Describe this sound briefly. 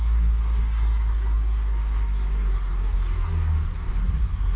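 BMW Z4 E89 sDrive23i straight-six through an Eisenmann sport exhaust, heard at the tailpipes while driving: a steady low drone at cruise.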